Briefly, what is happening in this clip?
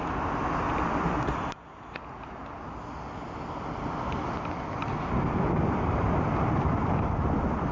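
Heavy rain and car tyres hissing on a wet street, a steady rushing noise.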